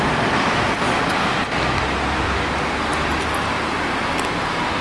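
Steady street traffic noise, with a vehicle's low rumble rising and falling in the middle.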